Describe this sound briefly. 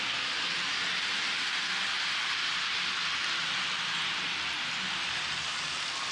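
H0-scale model train running along the layout track: a steady hiss of wheels and motor with a low hum underneath.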